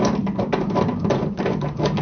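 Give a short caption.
Rapid, irregular metallic clicking and rattling as the steering-head bearing nut of a scooter's front fork is unscrewed.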